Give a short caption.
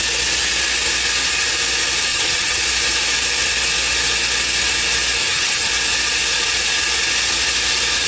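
CNC router running while machining a block of tooling board: steady machine noise, a strong high hiss over a low hum, with several constant tones and no change in level.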